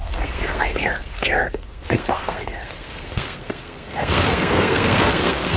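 Hushed whispering, growing louder and more continuous from about three and a half seconds in.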